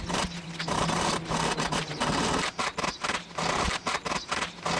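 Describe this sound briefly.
A hand file rasping across the steel teeth of an old Japanese maebiki saw in a quick run of short strokes, sharpening the teeth. A low steady hum lies underneath.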